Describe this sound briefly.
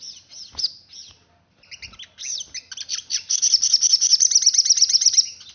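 Little spiderhunter (sogon) singing in its cage.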